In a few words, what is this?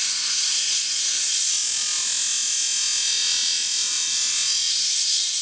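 bench grinder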